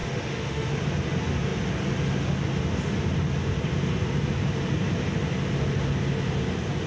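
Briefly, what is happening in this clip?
Steady low drone of a car ferry's diesel engines, with a constant rush of wind and water over it.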